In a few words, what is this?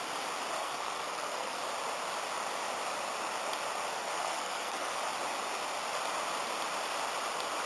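river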